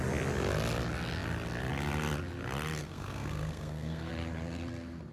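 Dirt bike engines revving hard through a corner, the pitch dropping and climbing again with throttle and gear changes about two and a half seconds in. The engine note is loudest near the start and fades toward the end as the bike pulls away.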